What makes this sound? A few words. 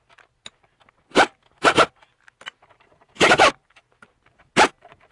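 impact wrench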